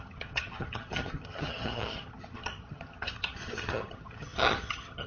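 Close-miked mukbang eating sounds: chewing with many short sharp clicks and smacks, and fingers mixing rice against ceramic plates. A couple of louder noisy bursts come near the end.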